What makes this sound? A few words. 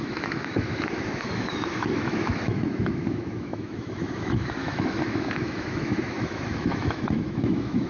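fireworks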